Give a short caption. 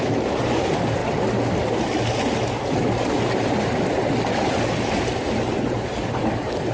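Small sea waves washing against breakwater rocks, with wind on the microphone and a steady low hum underneath.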